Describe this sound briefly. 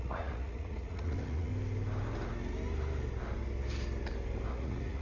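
Yamaha Ténéré 700's parallel-twin engine running at low, shifting revs on a gravel descent, with a few sharp knocks from the bike over the rough track.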